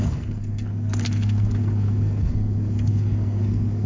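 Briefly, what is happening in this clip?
Boat motor running with a steady low hum, with a few short clicks over it while a bass is reeled in and lifted aboard.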